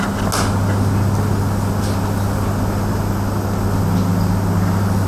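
Steady low electrical hum with a second tone above it, over a constant hiss, and a single sharp click about half a second in.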